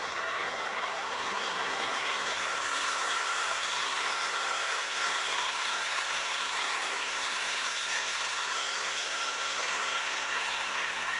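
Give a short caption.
Diesel engine of a 1996 Freightliner FLD120 semi truck idling steadily, with a thin, steady high whine over the engine noise.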